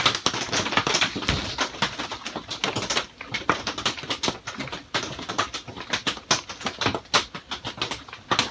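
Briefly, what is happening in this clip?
Rain drumming on a greenhouse's corrugated plastic roof panels: a steady, dense crackle of many small drop impacts.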